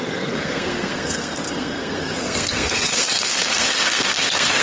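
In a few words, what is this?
frying fish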